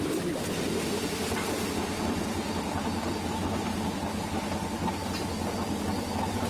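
Alpine coaster cart running fast downhill on its steel tube rails: a steady rumble of wheels on the track.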